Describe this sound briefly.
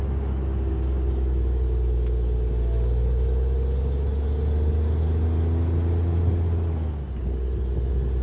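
Truck-mounted borewell drilling rig running steadily under load.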